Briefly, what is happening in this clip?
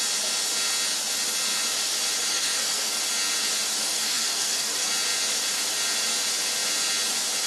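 Rossi TC205 AC/DC inverter TIG welder's AC arc on aluminium: two brief sputters as it tries to strike.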